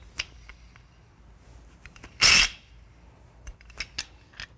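Metal valve parts being handled and fitted together: a few light clicks and ticks, with one louder short scrape about two seconds in.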